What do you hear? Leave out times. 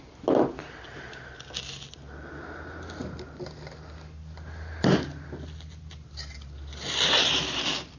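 Handheld metal soil blocker being worked in damp potting mix: faint scraping and crunching as it is pressed into the soil, with a few sharp knocks, three of them louder than the rest.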